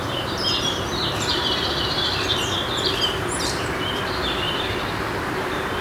tapada das necessidades, Lisboa, Portugal, Garden
Necessidades Garden, kids, church bells, background traffic (Tagus river bridge)